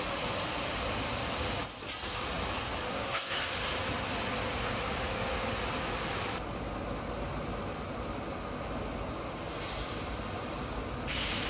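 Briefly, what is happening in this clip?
Solar panel dismantling line running.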